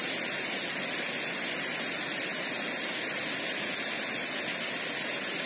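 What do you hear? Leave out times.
Steady rushing of river water over rocks, a dense, even hiss, the river running high after rain.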